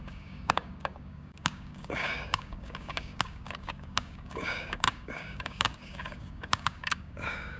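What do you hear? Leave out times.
Hand screwdriver tightening a mounting screw through a garage-door keypad into the siding: irregular clicks and short scrapes as the tip turns in the screw head, over a steady low hum.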